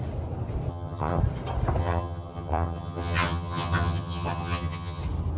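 Hard plastic toy parts clicking and clattering as a hand picks through them, a run of light knocks from about a second in that stops about a second before the end.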